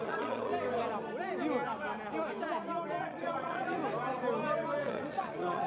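Several men's voices talking and calling out over one another in a continuous, overlapping chatter.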